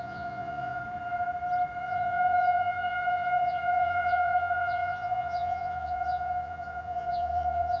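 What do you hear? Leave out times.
Distant outdoor tornado sirens sounding one steady, held wail that swells louder and eases off again.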